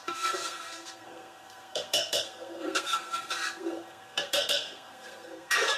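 A spoon scraping and clinking against a cooking pot in short bouts, several times, over a faint steady hum.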